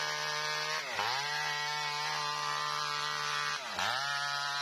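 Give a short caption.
Maestro mini chainsaw ripping a leucaena log lengthwise into planks, its engine held at high revs.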